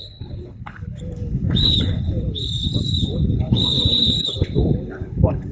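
A whistle blown in four blasts: a brief one at the start, then three more about one and a half to four and a half seconds in, the last two held about a second each, all on one high steady pitch. Low crowd chatter runs underneath.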